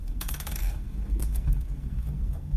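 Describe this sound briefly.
Foam-bead slime (floam) squeezed and pressed by hand, giving a stream of sharp crackles and pops as the beads crunch.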